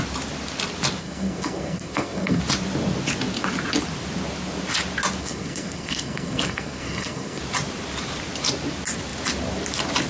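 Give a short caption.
Hands kneading and pressing slime in a glass dish while black eyeshadow powder and beads are worked in: irregular sticky pops, clicks and crackles, some of them sharp, over a soft squishing.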